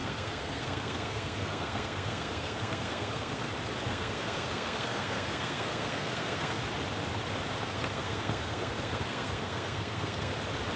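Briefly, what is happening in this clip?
Water pouring over a small stone ledge in a steady rush.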